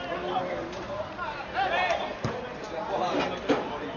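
Voices calling and shouting across a football pitch over outdoor crowd noise, with one sharp thud about two and a half seconds in.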